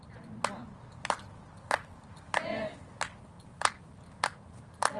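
Hand claps keeping a steady marching tempo, about three claps every two seconds, with brief snatches of voices between them.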